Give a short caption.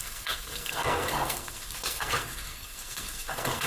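Isaki (chicken grunt) fillets and bacon sizzling in hot oil in a frying pan.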